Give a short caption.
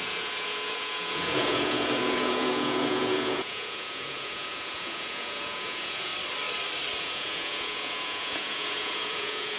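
CNC router's servo-driven axes travelling the ATC spindle to the tool-length sensor for an automatic tool measurement. A couple of clicks come first.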